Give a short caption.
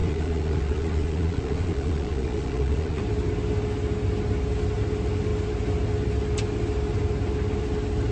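Combine harvester running under load while cutting soybeans, heard from inside the cab.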